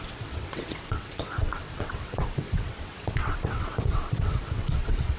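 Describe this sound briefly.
Shiba Inu gnawing a wooden kamaboko board.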